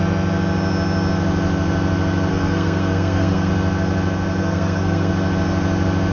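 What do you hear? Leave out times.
Light high-wing aircraft's engine and propeller droning steadily in flight, heard from inside the cockpit.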